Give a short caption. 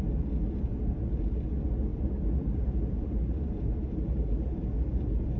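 Suzuki Every kei van driving on a wet road, heard from inside the cabin: a steady low rumble of road, tyre and engine noise.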